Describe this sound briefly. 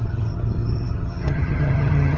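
Komatsu bulldozer's diesel engine running as it pushes gravel and soil.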